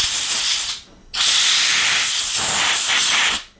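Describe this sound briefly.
Compressed air from a blow gun hissing in five short blasts.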